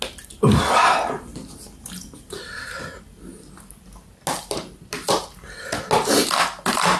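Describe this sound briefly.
Spoon scraping and knocking salad off one plate onto another.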